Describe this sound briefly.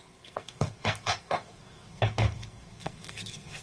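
Cordless Makita drill spinning a hole saw through a panel into a wood block, in three runs.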